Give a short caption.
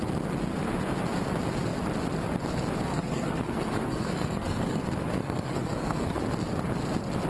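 Wind rushing over an onboard camera microphone on a moving Honda Forza big scooter, mixed with the scooter's engine and road noise.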